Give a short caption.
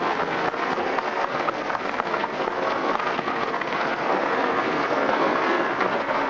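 Audience applauding: many hands clapping together, steady and sustained.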